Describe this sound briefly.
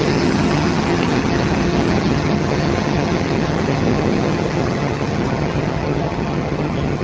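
Electric locomotive and its passenger coaches rolling slowly past close by as the train pulls out.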